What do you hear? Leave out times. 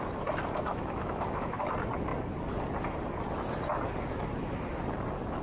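Bicycle riding along: steady rolling and wind noise with irregular clacks and knocks from the wheels and frame.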